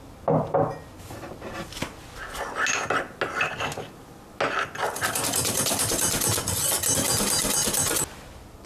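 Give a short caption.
Spoon stirring briskly in a small ceramic cup.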